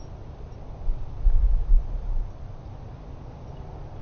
Gunbarrel, Boulder, CO, USA - Night Dog Walk
Walking the dog in the park at night.
30 January